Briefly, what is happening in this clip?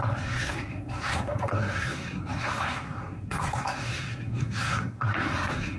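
Steel ladle stirring milk in a steel pan: liquid swishing with irregular scrapes and light clinks of the ladle against the pan, over a low steady hum. The milk is curdling with lemon juice, splitting into chhena and whey.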